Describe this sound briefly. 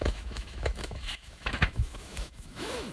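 Stylus tip tapping and scratching on an iPad's glass screen, many small quick ticks while writing.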